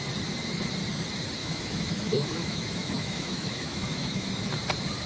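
Steady high-pitched drone of insects such as cicadas or crickets, even throughout, with a single sharp click about four and a half seconds in.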